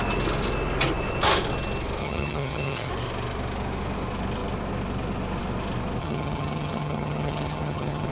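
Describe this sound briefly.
Scania DC9 diesel engine of a Scania CN270UB city bus running at idle, heard from inside the bus.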